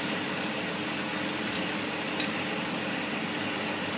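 Onion-tomato masala sizzling steadily in oil in a pot, with three light clicks of a spoon as spices are spooned in.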